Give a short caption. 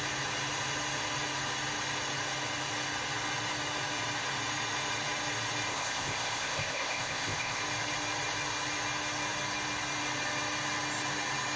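CNC wood lathe milling a wooden billiard cue blank: the spindle runs steadily and cuts the turning wood as its carriage travels along the bed. It makes an even machine whine with several held pitches.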